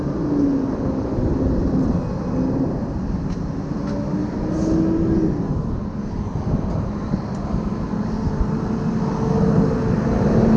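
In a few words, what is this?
skateboard wheels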